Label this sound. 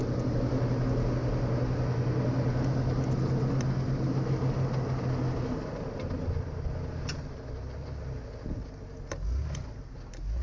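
jeep engine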